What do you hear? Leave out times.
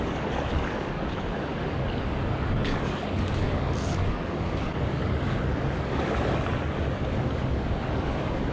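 Small waves breaking and washing over a shallow rocky reef shore, with wind buffeting the microphone.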